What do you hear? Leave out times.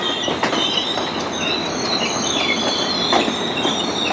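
Passenger train coaches rolling past, their steel wheels squealing on the rails in high, wavering tones over a steady rumble.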